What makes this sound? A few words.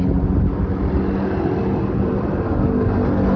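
vehicle engine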